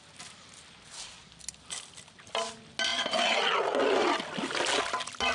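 A wide flat ladle stirring a large batch of mutton masala in a big metal cooking pot. It is quieter at first, then from about halfway the ladle scrapes loudly and roughly against the pot, with two short ringing tones.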